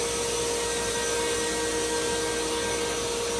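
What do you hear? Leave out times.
Router running with a dust extractor, routing a juice groove into a hardwood cutting board: a steady whine throughout.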